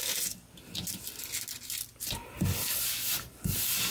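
Thin sheet of rose gold hot-stamping foil rustling and crinkling as hands smooth it flat over cardstock, in faint, broken bursts with a few light clicks.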